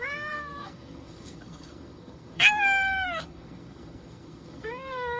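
Grey tabby cat meowing three times, about two seconds apart, the middle meow the loudest.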